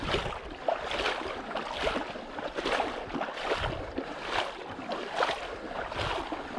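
Shallow water splashing in a steady rhythm, about one splash a second, as someone wades through it.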